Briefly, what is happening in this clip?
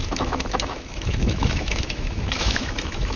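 Wind buffeting the camera microphone as a mountain bike rides over a rough, stony singletrack, with irregular knocks and rattles from the tyres and bike over the bumps.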